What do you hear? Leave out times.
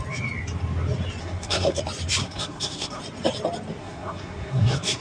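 Ballpoint pen writing on paper: faint, irregular scratching strokes.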